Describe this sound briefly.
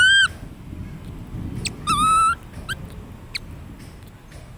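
Baby monkey squeaking: short, high, whistle-like calls that rise and fall in pitch, coming in bursts of two or three, about a dozen in all.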